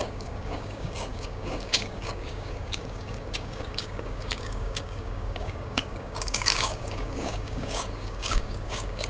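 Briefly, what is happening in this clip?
A person chewing and crunching a mouthful of rice and crisp fried fish eaten by hand, close to the microphone, with many sharp crunchy clicks and mouth smacks.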